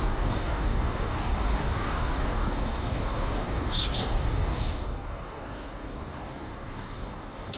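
Rural outdoor ambience: a low rumble, heavier for the first half and easing after about five seconds, with a few short bird chirps about halfway through and one sharp click near the end.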